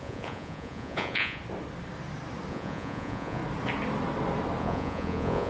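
Pool shot: the cue tip hits the cue ball and the cue ball clacks sharply into the object ball about a second in, with a fainter ball knock about three and a half seconds in. A steady low hum runs underneath.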